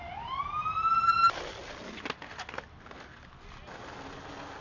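An emergency-vehicle siren wails, dipping and then rising in pitch, and cuts off abruptly about one and a half seconds in. A few sharp knocks follow as a skateboard is dropped and stepped onto on the concrete road.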